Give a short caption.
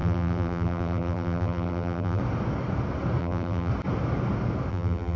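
Truck being driven at road speed: steady engine drone and tyre and road noise.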